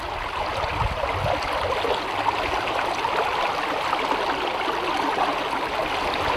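River water flowing with a steady, even rush.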